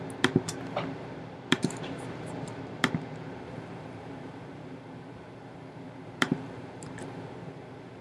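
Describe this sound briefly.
Computer keyboard typing: irregular key clicks.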